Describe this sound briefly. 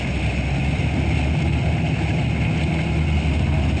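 Three Mercury FourStroke outboard engines running at low speed as the boat is manoeuvred on joystick control, with water churning at the stern.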